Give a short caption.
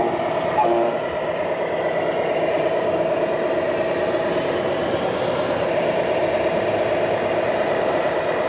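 Steady engine-like drone from a radio-controlled model vehicle's sound module.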